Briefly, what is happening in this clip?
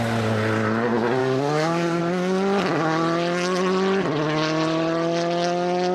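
Rally cars at full throttle, one after another, starting with a Peugeot 205: engine pitch climbs and drops sharply with each gear change. The sound fades for a moment early on and later cuts abruptly to another, fuller-sounding car revving hard.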